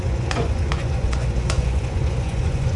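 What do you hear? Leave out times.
Sliced pork belly and kimchi frying in a nonstick pan while a spatula stirs and scrapes the food, with a steady low rumble underneath.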